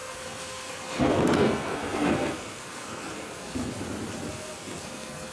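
Steady heavy rain, with a sudden loud clap of thunder about a second in that rumbles on for about a second and a half, and a smaller rumble near four seconds in.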